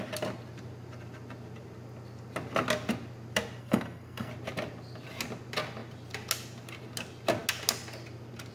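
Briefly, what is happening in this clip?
Irregular plastic clicks and knocks as a hand works the front drive-bay door of a computer tower, over a steady low machine hum.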